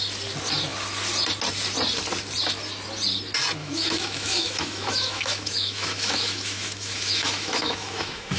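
Stainless mash paddle stirring wet malt in a stainless malt pipe, with repeated clicks and knocks of the paddle against the metal. Under it, the steady hum of the brewing system's recirculation pump, which stops shortly before the end.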